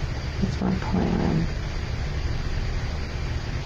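A steady low background hum, with a woman's voice briefly saying a few words about a second in.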